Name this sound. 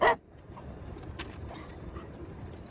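dog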